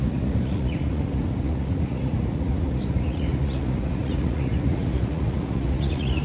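Steady outdoor background noise with a few faint, short high chirps: one about half a second in, one midway and a couple near the end.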